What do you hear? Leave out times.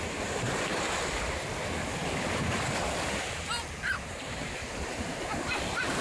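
Small waves washing in and breaking in shallow surf, with wind buffeting the microphone.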